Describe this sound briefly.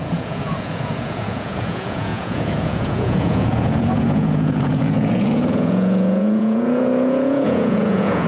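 Several cars pulling away in turn.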